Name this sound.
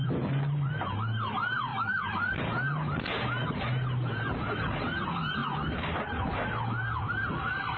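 police siren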